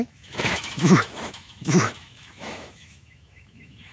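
Tiger chuffing at close range: three short, breathy, snort-like puffs in the first two seconds, a friendly greeting call.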